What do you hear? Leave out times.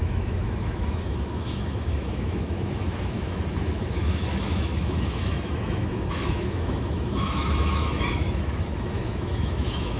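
Covered hopper cars of a freight train rolling past at close range: a steady, loud rumble of steel wheels on the rails.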